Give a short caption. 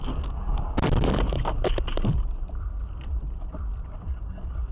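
Several dashcam recordings in a row.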